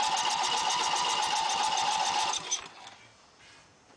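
Electric starter cranking a Briggs & Stratton 16 hp opposed-twin lawn tractor engine with a rapid, even beat and a whine. The engine turns over without firing and the cranking stops a little over two and a half seconds in. It is getting no spark, and the ignition coil is suspected.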